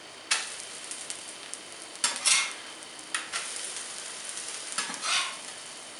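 A metal spatula scraping across a flat glass griddle as it slides under pancakes and turns them over, about five short scrapes and clacks, over a faint steady sizzle of the pancakes frying.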